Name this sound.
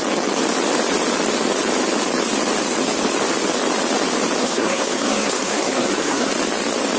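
rain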